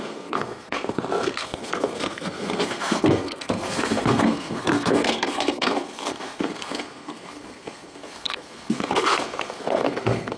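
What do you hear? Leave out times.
Border collie puppy scratching, biting and pawing at a cardboard box: irregular scraping, crinkling and tapping of cardboard in uneven bursts.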